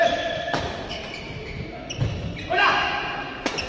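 Badminton rally in a large echoing hall: two sharp racket hits on the shuttlecock, about three seconds apart, amid squeaks and shouts from the players moving on the court.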